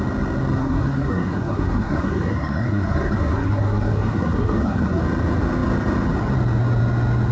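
Toyota Tacoma's 3.5-litre V6 heard from inside the cab, pulling the truck up through third gear on a fixed, steady throttle with road noise. The automatic transmission upshifts to fourth about six and a half seconds in, after holding the revs a little higher before the shift.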